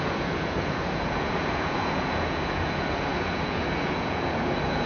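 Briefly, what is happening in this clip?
Diesel multiple-unit passenger trains running through a station.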